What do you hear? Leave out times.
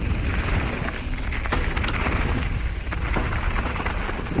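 Santa Cruz mountain bike rolling fast down a loose gravel singletrack: tyres crunching over gravel and stones and the bike rattling, with heavy wind rumble on the GoPro's microphone.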